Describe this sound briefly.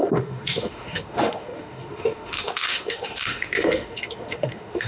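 Close-miked eating of pani puri: crisp wheat-flour puris cracking and crunching as they are bitten, with wet chewing and spiced water dripping and sloshing. The crunches come as sharp, irregular cracks, several of them loud.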